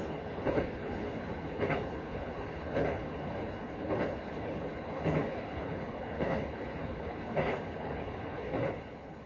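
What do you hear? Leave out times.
Diesel railcar running along the line, heard from inside the cabin.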